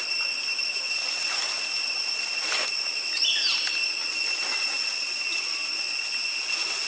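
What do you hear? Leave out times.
Steady drone of insects, two unbroken high tones over a constant hiss.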